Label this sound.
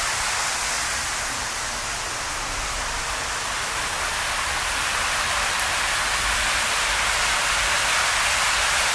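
rushing noise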